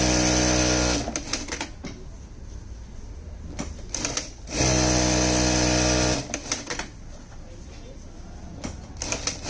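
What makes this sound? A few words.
sewing machine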